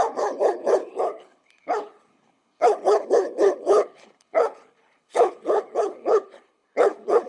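Guard dog barking at intruders: rapid volleys of about four to six barks, roughly four a second, broken by short pauses and single barks.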